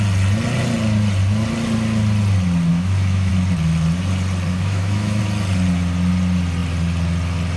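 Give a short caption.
Lamborghini Aventador SV Roadster's V12 running at a low, steady idle as the car creeps along in an underground car park.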